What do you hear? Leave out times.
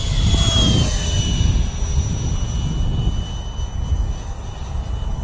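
A model jet's 64 mm electric ducted fan whines high overhead.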